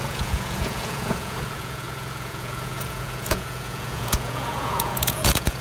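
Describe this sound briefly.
A car engine runs slowly as its tyre rolls over a plastic Rubik's cube. Several sharp plastic cracks and rattles come as the cube breaks apart.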